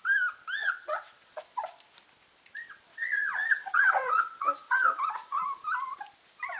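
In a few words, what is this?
puppy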